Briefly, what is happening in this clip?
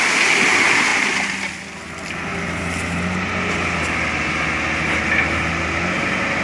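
Caterpillar 325L excavator tipping a bucket of wet river gravel into a steel dump-truck body.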